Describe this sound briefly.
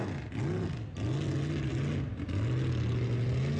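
Lifted one-ton class mud truck's engine revving in repeated rising and falling surges as it races on a dirt track, with a few brief dips where the throttle lifts.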